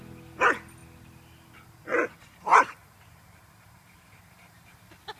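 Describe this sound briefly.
Greyhound barking.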